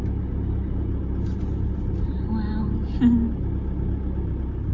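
Car driving slowly, its engine and road noise a steady low rumble heard from inside the cabin.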